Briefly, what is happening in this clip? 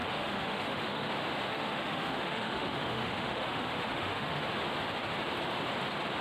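Rain pouring down steadily onto garden plants and wet paving, an even, continuous hiss that neither builds nor eases.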